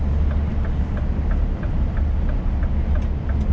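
Steady low drone of a Scania S500 truck cruising at highway speed, heard inside the cab. A run of faint light ticks comes about three a second.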